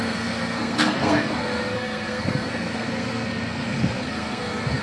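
LiuGong 939E excavator's diesel engine running steadily under load while the bucket digs into sand, with one sharp clank about a second in.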